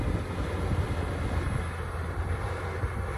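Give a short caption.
A Shantui DH17 C2 crawler bulldozer's diesel engine works hard under load as the blade pushes dirt and stone, over a dense rattle of tracks and spoil.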